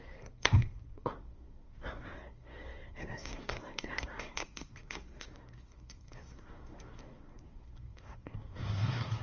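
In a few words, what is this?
chopsticks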